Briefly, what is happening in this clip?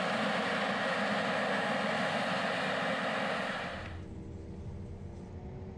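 John Deere S780 combine running while harvesting corn.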